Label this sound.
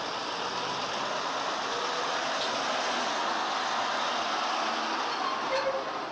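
truck engine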